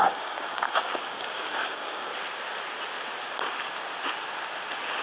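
Steady light hiss of rain falling, with one sharp click about two-thirds of the way through.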